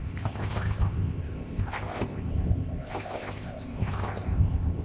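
Shallow water sloshing and splashing in several short bursts around a person's legs as he wades in, over a low steady rumble of wind on the microphone.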